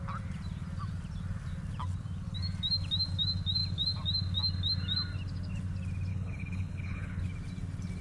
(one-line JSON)
{"title": "Wilcot, Wiltshire, UK - Birds and the Bees", "date": "2011-03-25 15:09:00", "description": "Recorded on the banks of the Kennet and Avon canal near Wilcot, as part of me walking from my house on the Kennet in Reading to Bristol over the course of a few months in 2011. There were loads of common frogs spawning at the edge of the canal, accompanied by a dozen different birds including, Woodpigeon, Chiff-chaff, Great tit, Blue Tit, Greenfinch, Collard Dove, Wren, Redshank?, Moorhen, Willow warbler and Robin. Recorded on an Edirol with custom capsule array.", "latitude": "51.34", "longitude": "-1.82", "altitude": "128", "timezone": "Europe/London"}